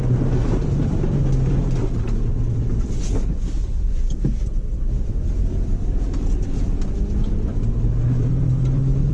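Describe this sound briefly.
A Toyota off-road truck's engine heard from inside the cab while driving across bumpy, icy grass. The engine note rises and falls with the throttle over low rumble, with an occasional knock from the body.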